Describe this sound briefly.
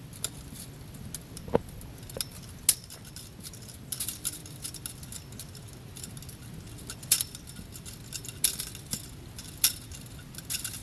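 Chain-link fence wire clinking in scattered, irregular sharp clicks as a section of the mesh is twisted and worked out of the fence.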